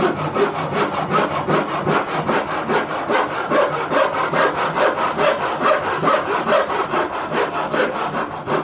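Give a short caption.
Hand tenon saw cutting across the shoulder of a tenon in clamped timber.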